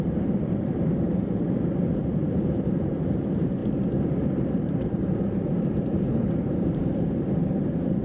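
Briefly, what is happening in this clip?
Cabin noise of an Airbus A319 during take-off and the first climb: the twin turbofan engines at take-off thrust make a steady, loud, deep roar heard from inside the cabin.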